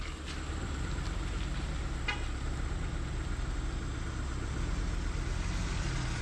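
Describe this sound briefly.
A vehicle's engine and cabin rumbling as it drives a rough off-road track, with scattered knocks and jolts.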